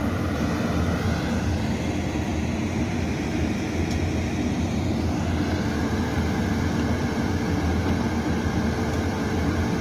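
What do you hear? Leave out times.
Dual-shaft shredder, driven by two electric motors through gearboxes, running steadily and loudly while hard paper core tubes are fed in and shredded.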